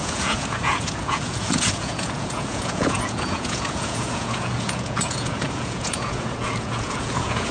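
A pack of pit bull–type dogs milling about close by, with faint dog noises and about four short, sharp clicks or taps scattered through the middle.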